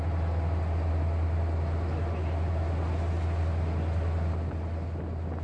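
Tour boat's engine running with a steady low drone, with water rushing past the hull and wind on the microphone; the sound eases slightly near the end.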